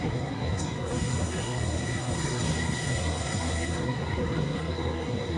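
Diesel passenger train pulling out of a station, heard from inside the carriage: a steady low rumble with high whining tones. A high-pitched squeal comes in about half a second in and stops about three and a half seconds in.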